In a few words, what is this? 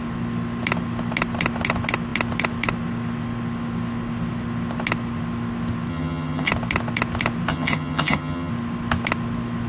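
computer mouse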